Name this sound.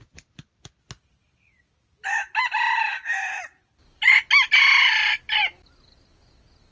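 rooster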